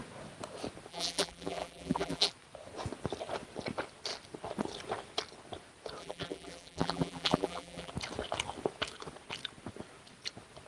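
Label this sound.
chewing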